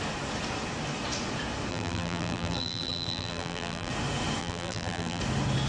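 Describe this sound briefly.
A plastic scraper scoops boondi mixture out of a kadai and knocks against the metal.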